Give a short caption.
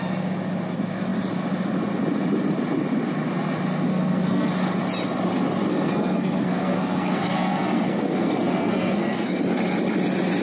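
Passenger trains running on the line.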